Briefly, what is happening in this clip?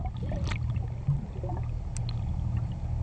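Underwater sound: a steady low drone of boat engines carried through the water, with scattered sharp clicks and crackles.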